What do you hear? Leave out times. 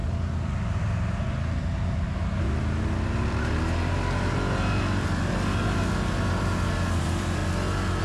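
Can-Am Outlander 1000 XMR ATV's V-twin engine running and revving, its pitch rising and falling as the throttle is worked.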